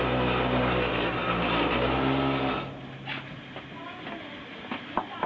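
Steady low machine hum made of several fixed tones, cutting off abruptly about three seconds in. A quieter stretch follows, with a few sharp knocks near the end.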